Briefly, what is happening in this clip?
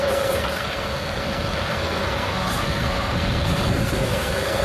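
John Deere 2038R compact tractor's three-cylinder diesel running under load while its backhoe digs out a pond bank. A steady whine swells and eases several times as the boom and bucket are worked.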